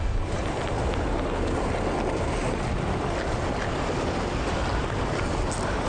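Wind buffeting the microphone over the steady rush of surf breaking against a rock jetty, with a heavy low rumble.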